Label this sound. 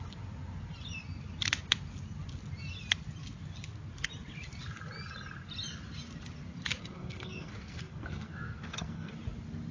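crow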